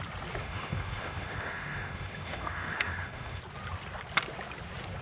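Wind on the microphone and gentle shoreline water on a sandy beach, with a few faint high-pitched calls and two sharp clicks, the louder one near the end.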